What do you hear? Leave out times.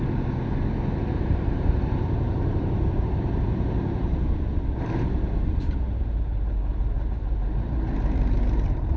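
Diesel engines of heavy earthmoving machinery running steadily.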